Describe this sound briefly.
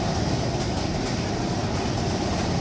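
Arrow mine train roller coaster cars rolling along the track, a steady loud rumble and clatter of wheels on rail heard from a seat on the train.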